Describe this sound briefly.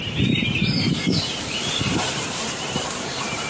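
A flock of pied avocets calling, many short, high, clipped calls overlapping in a scattered chatter.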